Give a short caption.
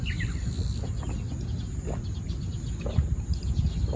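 Outdoor ambience with a steady low rumble of wind against the microphone and scattered faint clicks and knocks.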